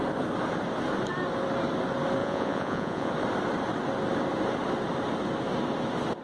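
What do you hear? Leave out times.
WAP-7 three-phase electric locomotive running close by, a loud steady hum and rush of machinery with a steady whine held over it, as it creeps up to buffer against the coaches for coupling.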